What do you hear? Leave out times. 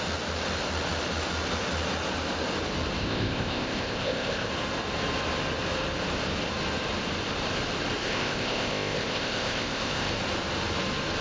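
A passenger ferry's engine room with its large diesel engines and machinery running: a loud, steady mechanical roar with a low throb and a few steady whining tones.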